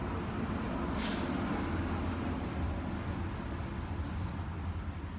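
A vehicle engine running with a steady low rumble, and a short hiss about a second in.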